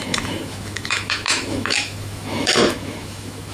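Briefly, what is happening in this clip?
Irregular small clicks, ticks and taps of metal on metal as a flathead screwdriver turns the small orifice in a brass foam cannon body and the parts are handled.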